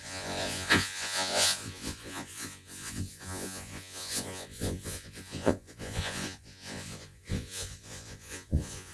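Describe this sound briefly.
Paper rustling and crinkling as a large paper wall calendar is handled and turned over, with scattered sharp taps and clicks.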